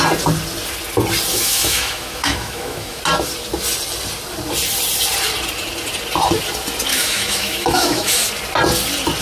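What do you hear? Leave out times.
Cubed meat and onions sizzling steadily in a hot steel wok, with a metal slotted spoon scraping and clinking against the pan at irregular moments as it is stirred.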